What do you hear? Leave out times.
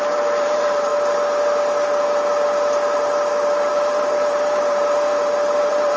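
Small butane micro torch running, a steady hiss carrying a constant whistle-like tone, as its flame heats the butted ends of a TPU cord in a metal splicing clamp to fuse them. A few faint ticks.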